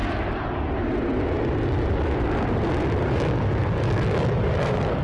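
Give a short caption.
F-16 fighter jet engine running throughout the demonstration flying.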